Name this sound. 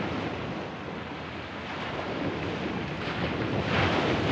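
ocean waves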